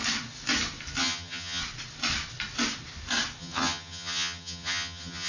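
Chef's knife slicing a roll of fresh basil leaves on a wooden cutting board: a run of short knife taps on the board, about two a second.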